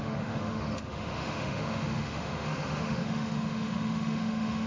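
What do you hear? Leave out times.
John Deere 7920 tractor's six-cylinder diesel engine running steadily as the tractor drives.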